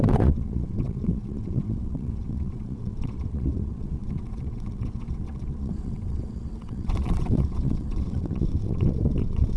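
Wind buffeting the microphone during a bicycle ride: a steady low rumble, with two louder gusts right at the start.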